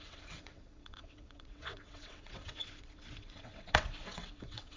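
Small screwdrivers prying plastic mounting clips off a car stereo's metal chassis: faint scraping and light plastic clicks, with one sharp click about four seconds in.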